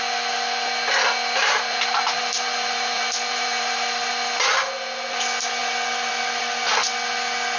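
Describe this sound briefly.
Shop machinery running with a steady whine, broken by scattered sharp knocks and clicks.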